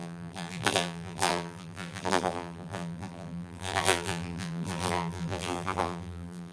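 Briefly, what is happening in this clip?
Plastic contactor modules being handled and clipped onto a metal DIN rail in a switchboard: a series of irregular clicks and knocks, with short quiet stretches and one sharper click late on.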